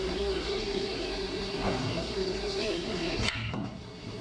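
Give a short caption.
Boccette billiard balls.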